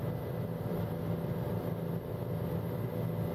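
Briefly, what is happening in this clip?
Helicopter in flight heard from inside the cabin.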